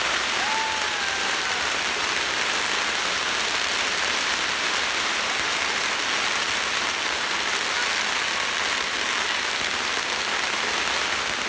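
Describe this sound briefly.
Strings of firecrackers going off in a dense, unbroken rapid crackle that holds steady throughout.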